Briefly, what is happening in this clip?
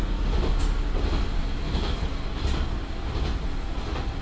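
Interior running sound of a Nagara 3-series diesel railcar with a Nissan Diesel PF6HT03 engine.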